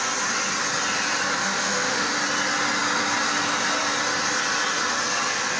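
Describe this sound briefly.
Stainless-steel grain and bean washing machine running: a steady motor hum under a loud, even rush of water in its washing tank.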